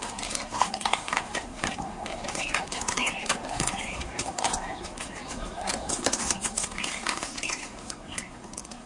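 Black bear cub's claws scratching and clicking on tree bark, with twigs and branches crackling as bears move against the tree. Irregular quiet clicks, with small birds chirping faintly in the background.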